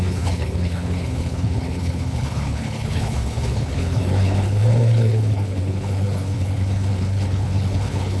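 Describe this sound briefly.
A sports car's engine runs with a low, steady note and is revved in short blips.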